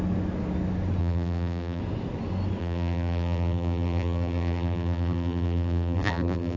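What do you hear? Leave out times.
Steady low drone of construction machinery running and idling, with three sharp clicks.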